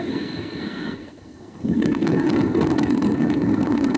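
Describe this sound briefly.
Scuba diver breathing through a regulator underwater.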